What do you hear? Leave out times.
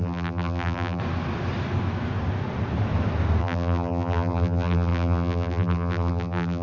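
Busy city street traffic: car and bus engines running and passing in a steady rumble.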